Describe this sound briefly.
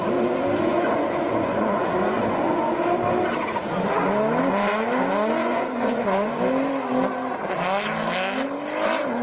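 Drift car engines: first held at steady revs.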